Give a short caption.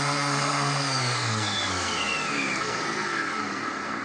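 Belt-driven 3D-printed supercharger on a test bench, spun at about 9,000 rpm by an electric motor for a boost-pressure test. It spins up to a steady hum with a high whine and runs there.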